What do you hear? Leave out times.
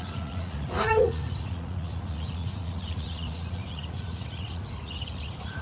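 Domestic ducks quacking.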